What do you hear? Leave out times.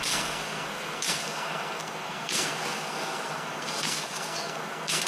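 Vines and brush snapping and rustling as someone pushes through dense undergrowth.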